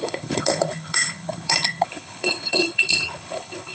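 A husky's teeth knocking against a glass jar as he licks and bites at its mouth: about six sharp clinks, several leaving a short glassy ring, with a last knock near the end.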